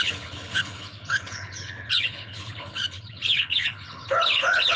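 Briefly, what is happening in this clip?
Budgerigar chicks chirping and squawking while they are handled, with bursts of wing flapping.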